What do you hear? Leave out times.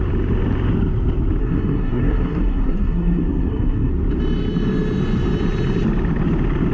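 Motorcycle riding in city traffic: its engine runs steadily under heavy wind rush on the microphone, with surrounding traffic.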